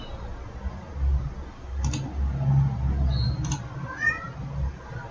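Three computer mouse clicks about two seconds apart, with a few short faint high chirps around them.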